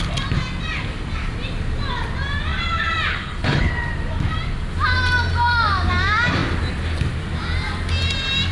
兒三公園, Gongguan Township - in the Park
in the Park, traffic sound, play basketball, Child, Binaural recordings, Sony PCM D100+ Soundman OKM II
Gongguan Township, Miaoli County, Taiwan